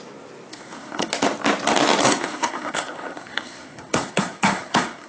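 Cheap fake multi-tool being handled, clicking and scraping: a quick run of clicks and scrapes about a second in, then five or six separate sharp clicks later on.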